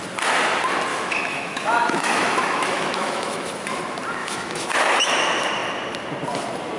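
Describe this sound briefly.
Badminton doubles rally: rackets striking the shuttlecock with sharp pings, and players' shoes thudding and squeaking on the wooden court, repeated throughout, with players' voices between shots.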